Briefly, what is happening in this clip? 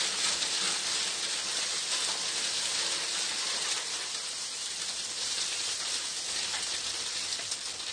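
Acorns pouring out of a hollow metal antenna tube in a long, dense rattling stream of small hard hits.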